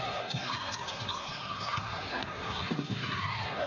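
Basketball bouncing on a hardwood court, a few sharp strikes, over the steady noise of a crowd and voices in an arena.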